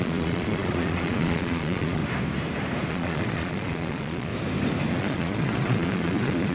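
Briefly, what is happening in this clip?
Freight train passing close by.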